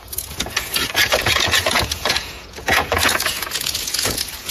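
Footsteps crunching on gravel as a wooden garden gate is opened and passed through, with a sharp knock about three seconds in, the loudest sound here.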